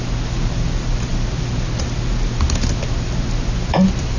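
Computer keyboard keys tapped a few separate times, at an uneven pace, over a low steady hum.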